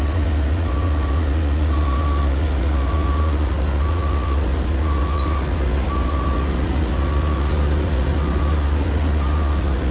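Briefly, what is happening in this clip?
Heavy diesel engines of a dump truck and an asphalt paver running steadily.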